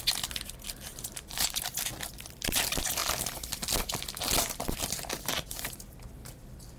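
Foil wrapper of a trading-card pack being torn open and crinkled off the cards: dense crackling, loudest about two and a half to four and a half seconds in, dying away near the end.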